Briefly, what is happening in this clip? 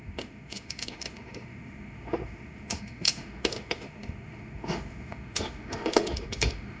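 Two adjustable wrenches clinking and tapping against each other and a plated brass ball valve fitting as they are set on and a threaded fitting is tightened: scattered metal clicks.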